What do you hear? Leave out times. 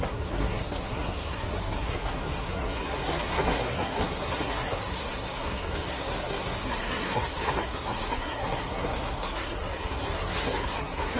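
Freight train of covered hoppers and tank cars rolling past, a steady rumble with the wheels clacking over rail joints.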